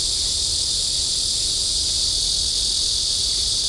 Cicadas sound, Traffic Sound, Birdsong sound, Windbreaks
Sony PCM D50+ Soundman OKM II
Yilan County, Taiwan, 26 July